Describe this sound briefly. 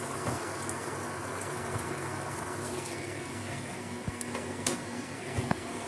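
Hot water poured into a kadai of fried chicken curry and potatoes, splashing steadily into the pan.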